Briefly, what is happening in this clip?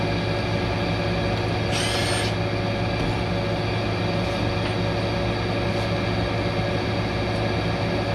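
Cordless power ratchet spinning out valve-body bolts in short trigger bursts.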